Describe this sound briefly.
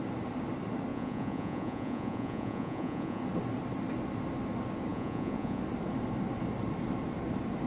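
Steady cabin drone of a Boeing 767-300 airliner on descent, heard inside the cabin at a window seat beside the engine: an even rush of engine and airflow noise with a faint steady whine.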